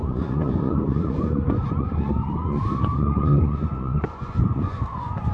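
Emergency vehicle sirens. One runs on a fast yelp; about two seconds in a second joins on a slow wail that rises, holds, dips and rises again. A low rumbling noise runs underneath.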